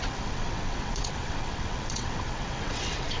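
A few soft clicks at a computer, two quick pairs about a second and one and a half seconds in, over a steady low room hiss.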